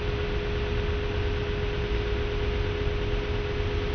Lithuania, Utena, strange industrial sound
biking through the forest Ive heard this industrial sound